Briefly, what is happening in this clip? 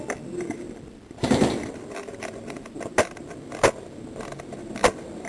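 Airsoft guns firing at close quarters.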